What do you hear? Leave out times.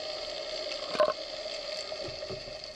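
Water sound picked up by a camera underwater, with a steady hum throughout and a few sharp knocks.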